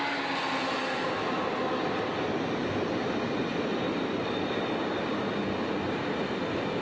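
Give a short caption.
Commuter train passing close by at speed: a steady rushing clatter of wheels on rail.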